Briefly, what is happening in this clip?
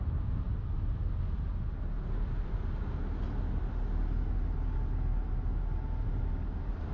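Steady road and traffic noise from driving on city streets, a low rumble with other vehicles swelling past now and then.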